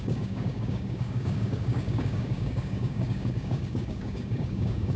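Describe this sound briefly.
Express passenger train running on the line, a steady rumble with the clatter of wheels on the rails.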